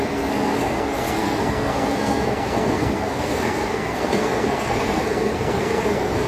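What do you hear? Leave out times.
Passenger coaches of an express train running fast past a platform, a steady noise of wheels on the track. After a sudden break, a Vande Bharat Express trainset sounds one long, steady horn blast.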